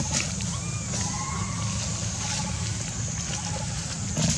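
Forest ambience: a steady high insect hiss and a low rumble, with faint repeated chirps and a few short rising-and-falling whistled calls. Sharp rustling clicks, likely from dry leaves, sound about half a second in and more loudly near the end.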